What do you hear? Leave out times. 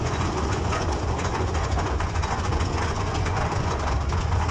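Big Thunder Mountain Railroad mine-train roller coaster running on its track and climbing a lift hill.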